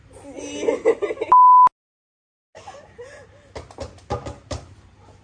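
Excited voices cut off by a short, loud single-tone censor bleep about a second in, followed by a moment of dead silence from an edit. Then laughter and a quick run of sharp slaps.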